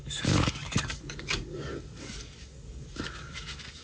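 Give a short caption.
Basketball trading cards being handled, faint rustles and clicks of cards sliding against each other and against the table.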